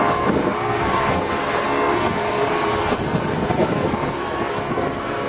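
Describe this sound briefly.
Outboard motors driving a fishing boat at speed: a steady engine drone mixed with wind buffeting the microphone and the rush of the wake.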